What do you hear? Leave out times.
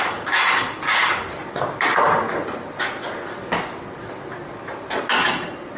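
A quick run of short scraping and sliding sounds of thin aluminium sheet being shifted and set in place in a homemade sheet-metal brake.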